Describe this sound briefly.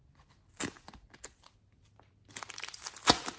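Hands squishing, stretching and pulling apart soft slime and clay, and pressing it into a glass tray.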